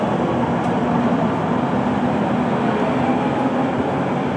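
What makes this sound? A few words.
train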